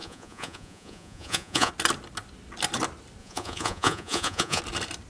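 Light plastic clicks and taps of LEGO pieces as a small LEGO race car is pushed into a toy truck's trailer, scattered and irregular, busier in the second half.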